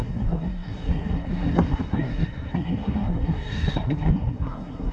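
Wind buffeting the microphone over the rush of water in the wake of a McConaghy/Mills 41 racing sailboat under sail, with a brief high-pitched whine about three and a half seconds in.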